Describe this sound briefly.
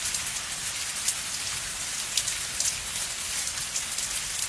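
Steady rain falling: a dense hiss full of fine drop taps, with a low rumble underneath.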